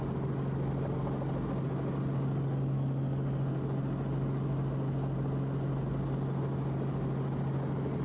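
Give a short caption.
A piston helicopter's engine and rotor heard from inside the cabin, running steadily while it hover-taxis. The sound is a constant loud drone with a strong low hum.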